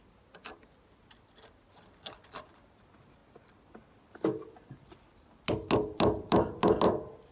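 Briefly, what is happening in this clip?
Bricklaying hand work: scattered clicks.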